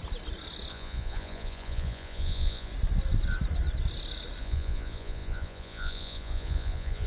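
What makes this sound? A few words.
insects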